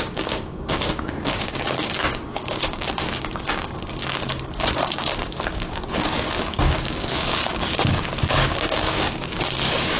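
Thin plastic sleeve crinkling and rustling as it is pulled and bunched off a rolled canvas, with irregular crackles and a few sharper snaps, busiest in the last few seconds.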